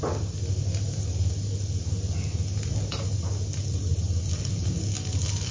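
Dosa batter and cheese sizzling steadily in an oiled cast appe pan on the stove, over a steady low hum, with a few faint taps as a spoon sets paneer pieces into the cups.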